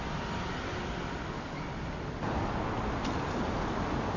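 Road traffic passing: a steady rush of car noise that grows a little louder about halfway through.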